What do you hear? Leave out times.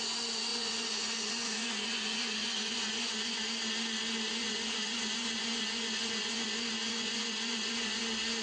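NutriBullet personal blender running steadily as it blends frozen orange segments, ice and water into a shake. Its motor hum holds one pitch.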